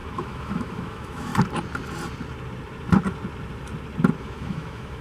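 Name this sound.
vehicle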